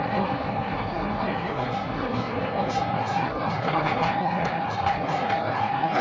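Steady background hum of a restaurant room with a thin steady tone in it, and a scatter of short light clicks from about two and a half seconds in.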